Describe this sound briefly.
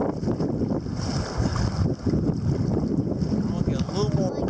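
Steady wind noise on the microphone mixed with water sloshing and splashing against a kayak's hull on choppy water.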